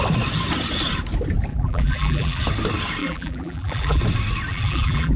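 Wind buffeting the microphone and water lapping against the hull of a drifting boat at sea, an uneven rumble under a hiss that rises and falls.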